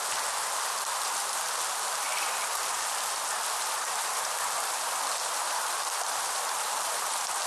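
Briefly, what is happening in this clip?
Steady freezing rain falling: an even hiss of many fine taps, with scattered sharper ticks.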